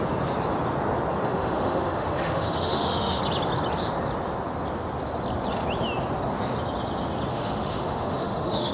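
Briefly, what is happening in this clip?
Outdoor birdsong: many short chirps and calls from several small birds over a steady rushing background.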